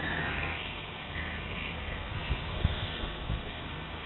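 Outdoor ambience: a steady background hiss with a few short, faint bird chirps in the first three seconds, and a few low thumps on the microphone around the middle.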